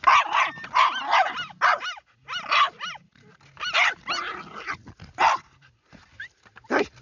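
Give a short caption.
German hunt terrier (Jagdterrier) barking hard and fast at a fox in its earth, in rapid bouts with short pauses between them.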